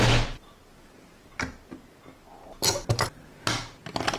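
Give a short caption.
Plastic LEGO bricks being pressed and snapped together with metal tweezers and knuckles on a tabletop.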